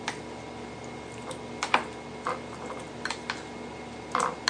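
A serving spoon tapping and scraping against a crock pot and a glass baking dish as meat sauce is spooned over a layer of zucchini noodles: a handful of light, scattered clicks and taps at uneven spacing.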